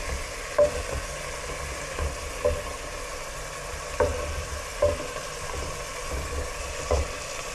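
Lamb and diced onions sizzling as they fry in a pot, stirred with a wooden spoon that knocks against the pot about five times.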